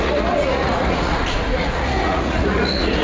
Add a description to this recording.
walking through tthe Temple, Binaural recording, Zoom H6+ Soundman OKM II